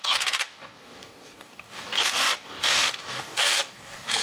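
Ratchet undoing the small bellhousing bolts of a BMW manual transmission, run in a series of short bursts: two rapid clicking runs at the start, then four shorter bursts about two-thirds of a second apart.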